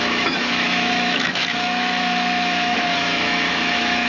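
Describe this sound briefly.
Gas-engine hydraulic log splitter running steadily while firewood is forced through a four-way wedge, the engine hum broken by repeated sharp cracking and splintering of wood as pieces split apart.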